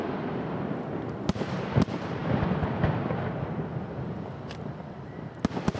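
Aerial firework shells bursting: sharp bangs about a second and a half and two seconds in, a fainter one later, and a quick cluster near the end, over a continuous low rumble of bursts echoing.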